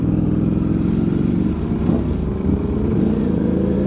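Ducati Panigale V4's 1103 cc V4 engine through an Arrow titanium slip-on exhaust, pulling away in first gear. The engine note falters briefly about two seconds in, then climbs steadily in pitch as the bike gathers speed.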